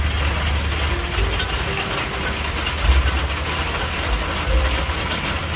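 Heavy rain falling steadily in a dense patter, over a low rumble that swells and fades.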